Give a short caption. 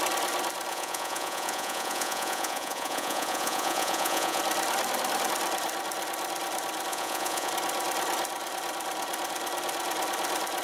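Bernina sewing machine stitching a long straight seam, its motor speed rising and easing off a few times.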